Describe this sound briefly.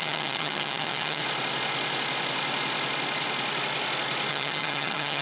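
Cummins diesel engine in a motorhome's open rear engine bay idling steadily, soon after a cold start.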